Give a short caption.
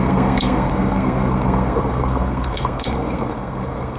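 Small nylon cable tie being threaded and pulled tight around a bundle of thin wires.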